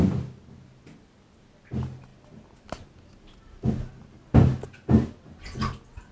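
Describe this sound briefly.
A child splashing bathwater in a bathtub: a series of short splashes.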